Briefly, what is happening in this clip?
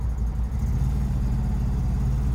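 CFMOTO UFORCE 1000 side-by-side's V-twin engine running at low throttle as the machine creeps backward off a trailer, its note swelling and dipping several times.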